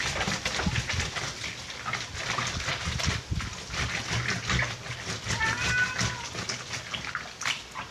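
Hands squeezing and kneading water-soaked torn paper in a plastic basin, a steady run of wet squelches and crackles as the paper is broken down into papier-mâché pulp. A brief high-pitched tone sounds about five and a half seconds in.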